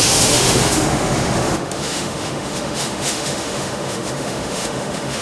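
Tap water running and splashing over hands as they are rinsed, cutting off about one and a half seconds in. After that, faint soft crinkles of a paper napkin as the hands are dried.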